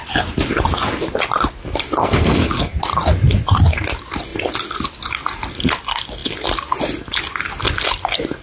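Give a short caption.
A person chewing and crunching food close to the microphone, with a quiet, irregular run of small crisp crunches and bites throughout.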